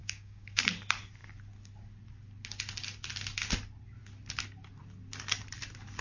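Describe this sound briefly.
Clear plastic shrink wrap being peeled and pulled off an iPhone 12 Pro Max box.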